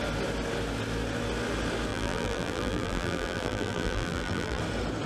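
Excavator diesel engine running steadily with a low pulsing rumble, while the machine's arm is worked.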